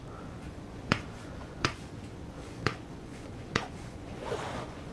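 Five sharp clicks, about a second apart, like finger snaps.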